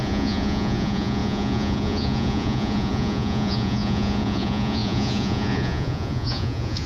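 A steady low mechanical hum, like an engine or motor running at an even speed, that cuts off about five and a half seconds in. A few short high chirps come and go over it.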